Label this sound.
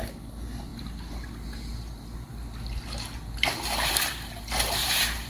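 water splashing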